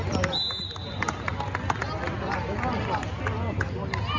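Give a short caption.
Basketball being dribbled on a hardwood gym floor amid players' and spectators' voices.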